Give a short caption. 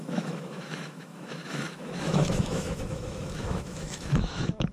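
Wind buffeting a chest-mounted camera's microphone, mixed with jacket fabric rubbing against it as the rod is cast and reeled, in irregular swells.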